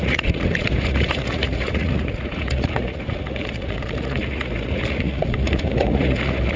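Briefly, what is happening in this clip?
Wind buffeting the microphone over the crunch of mountain-bike tyres rolling on loose gravel and stones, with frequent small clicks and rattles from the bike and camera mount jolting over the rough track.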